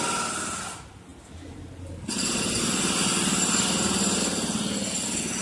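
Emu drumming: a low, rapidly pulsing thrum in two long bouts, breaking off about half a second in and starting again abruptly a second and a half later.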